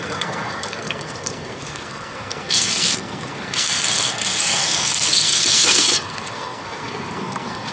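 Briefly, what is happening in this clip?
Aerosol solvent cleaner sprayed through a straw in a string of hissing bursts.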